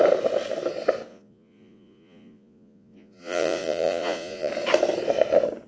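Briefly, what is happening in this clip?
Three long, loud slurps through a plastic straw as the last of a drink is sucked up from the bottom of a foam cup, air and liquid rattling together: the cup is nearly empty.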